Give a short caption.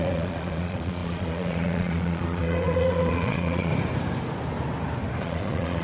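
Street traffic on a busy city road: a steady rumble of passing cars and motorcycles.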